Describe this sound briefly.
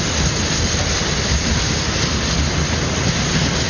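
Freight train of tank wagons rolling past: a steady rumble of steel wheels on rail.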